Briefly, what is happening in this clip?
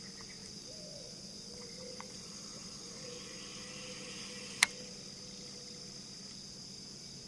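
Steady, high-pitched insect chorus droning without a break.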